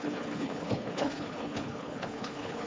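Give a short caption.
Steady hum and hiss of a Scharmann CNC horizontal floor boring machine running.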